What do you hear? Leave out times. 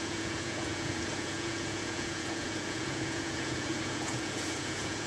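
Neff integrated dishwasher in the wash phase of its Eco 55 programme: a steady rush of water sprayed around inside the shut tub, over a steady low hum.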